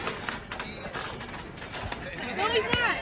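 Low background of people's voices, with faint scattered ticks. A voice calls out more loudly about two and a half seconds in.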